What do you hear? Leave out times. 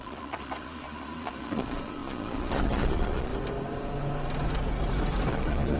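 Cirrus SR22's six-cylinder Continental piston engine being started.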